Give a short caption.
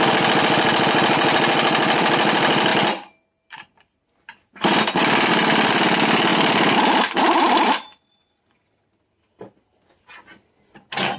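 Impact wrench hammering as it drives the forcing screw of a Snap-on ball joint press on a Dana 60 steering knuckle, pushing a ball joint.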